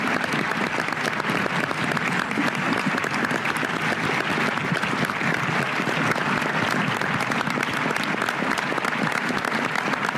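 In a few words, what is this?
audience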